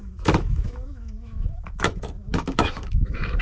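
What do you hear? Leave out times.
Irregular knocks and thuds over a steady low rumble.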